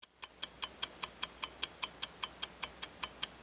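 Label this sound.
clock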